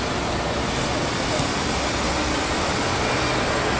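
Steady outdoor background noise of distant road traffic, with faint, indistinct voices of players calling on the pitch.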